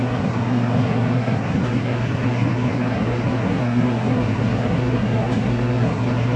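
Steady low mechanical hum with a constant hiss, unchanging throughout, typical of a fan or ventilation unit running.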